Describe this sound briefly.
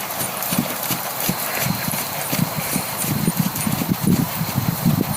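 Hoofbeats of a ridden draft-cross Hanoverian-cross mare on grass turf.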